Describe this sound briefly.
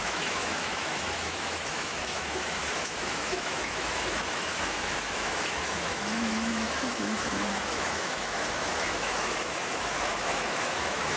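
Steady rain falling, an even dense hiss, heard from under a corrugated roof.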